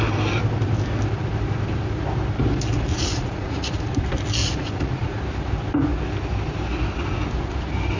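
Kitchen knife trimming a raw fish fillet on a wooden cutting board: quiet slicing and handling sounds, with brief scraping hisses in the middle and one sharp knock on the board about five and a half seconds in.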